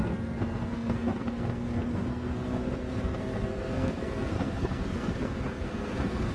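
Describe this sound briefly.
Car engine heard from inside the cabin while the car is driven hard around a racetrack.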